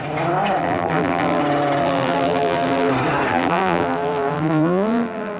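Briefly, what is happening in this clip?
Rally car engines running hard on a special stage.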